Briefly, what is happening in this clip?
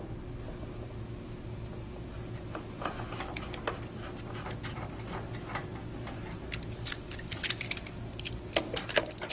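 Small metal clicks and clinks as metal air fittings are threaded into a plastic diaphragm pump's air inlet and an air-hose coupling is handled and fitted.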